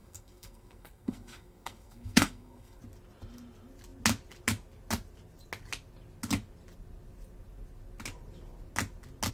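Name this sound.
trading cards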